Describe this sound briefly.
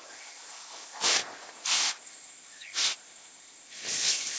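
Bark being torn in strips from a tree trunk: five short rips.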